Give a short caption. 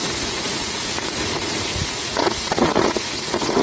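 Water hissing into steam on a hot, freshly poured bar in its mould as a garden hose sprays it to quench it. The hiss is steady.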